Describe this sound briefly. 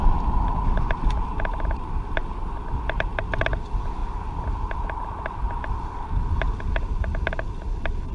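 Wind noise buffeting the microphone of a camera carried on a moving bicycle, with frequent sharp clicks and rattles.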